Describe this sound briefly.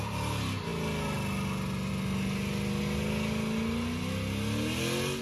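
A Chevrolet Monte Carlo SS's V8 held at high revs through a burnout, the rear tyres spinning and smoking.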